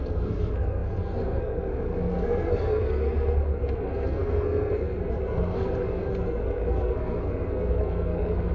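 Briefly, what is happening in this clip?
Tractor-trailer's diesel engine running steadily, heard from inside the cab as a low rumble.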